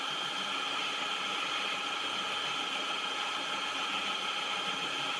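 Manual metal lathe running steadily with its chuck spinning: an even whir of the headstock gears, with several steady tones over a mechanical rattle.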